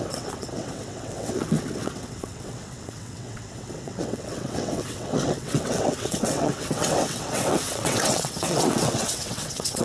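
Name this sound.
fish handling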